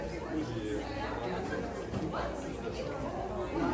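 Indistinct background chatter of several people talking in a large room.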